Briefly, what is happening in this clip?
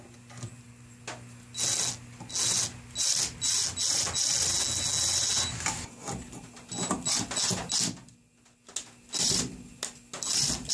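Cordless impact driver run in many short trigger bursts, driving the exhaust manifold fasteners on a Ford Focus 2.0L SOHC cylinder head.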